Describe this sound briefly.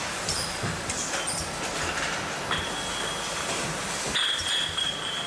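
Four-nozzle filling machine running as it fills glass jars with chocolate cream, with the jars clinking sharply against each other and the guides on the conveyor.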